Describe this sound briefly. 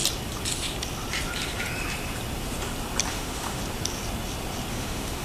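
Pembroke Welsh Corgi puppy licking and chewing at a wooden treat puzzle, with faint scattered clicks and knocks as its nose and mouth work the wooden blocks.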